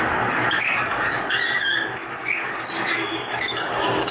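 Hand-operated level-crossing barrier mechanism squeaking irregularly as it is worked by hand to lower the crossing barriers.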